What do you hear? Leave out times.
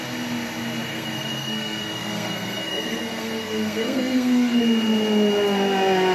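A steady mechanical whine with a constant high whistle runs throughout.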